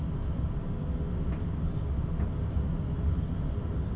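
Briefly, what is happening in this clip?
Forchbahn light-rail train running between stops, heard from the driver's cab: a steady low rumble of wheels on track and running gear.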